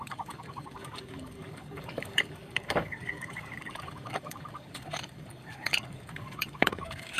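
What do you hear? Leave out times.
Sharp clicks and knocks of metal parts being handled as the drive belt and front pulley of a Yamaha Mio scooter's CVT are taken off by hand.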